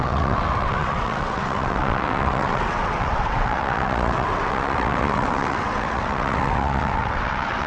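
Steady rushing road noise from riding a bicycle along a highway shoulder: wind over the camera and tyres on asphalt, with motor traffic on the road alongside.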